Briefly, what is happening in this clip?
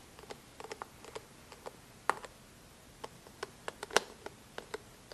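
Hand screwdriver turning small cross-head screws into a bicycle saddle's plastic corner guard: faint, irregular clicks and ticks, with four or five sharper clicks.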